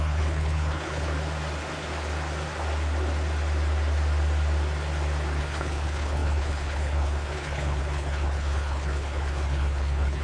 永豐圳, Xindian Dist., New Taipei City - Irrigation waterway
Stream and Birds, Irrigation waterway, Aircraft flying through
Zoom H4n + Rode NT4